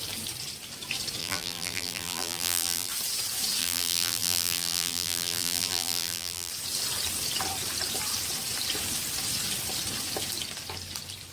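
Chopped shallots and garlic sizzling in hot oil in a nonstick pan, a steady frying hiss with small crackles as a wooden spatula stirs them.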